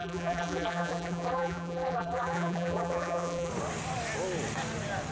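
Voices of onlookers calling out and talking indistinctly, over a steady low hum.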